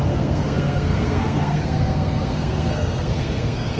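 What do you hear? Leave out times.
Robot-held rectangular 3x4 orbital sander with a foam abrasive pad sanding an MDF cabinet-door panel, a steady hum and rush with the dust-extraction vacuum running.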